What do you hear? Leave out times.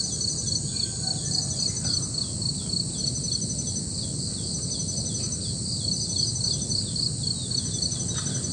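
Insects chirping in a steady high chorus.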